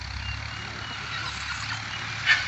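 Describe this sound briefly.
Domestic turkeys calling: short high notes and scattered clicks.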